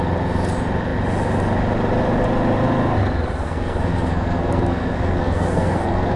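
Honda CB500F's parallel-twin engine running steadily while riding, with road and wind noise, picked up by a microphone inside the rider's helmet. Its note dips and shifts briefly about three seconds in.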